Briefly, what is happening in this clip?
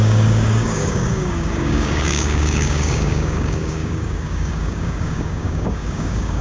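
Steady wind rush on the microphone from riding.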